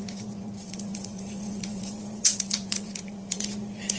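Small plastic bags of nail glitter being handled, giving light crinkles and clicks, with a sharper click about two and a half seconds in. A steady low hum runs underneath.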